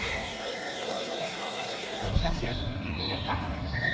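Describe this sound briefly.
Outdoor ambience: steady background noise with many short bird chirps and faint voices.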